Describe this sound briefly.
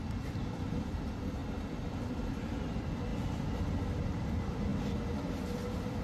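Tram running on its track: a steady low rumble that grows slightly louder, with a faint steady whine above it.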